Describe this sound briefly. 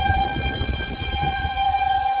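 Federal Signal 2001-130 rotating single-tone warning siren sounding a tornado warning. It holds one steady wailing pitch, swelling and fading in loudness as the horn rotates.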